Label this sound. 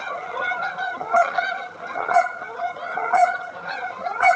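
geese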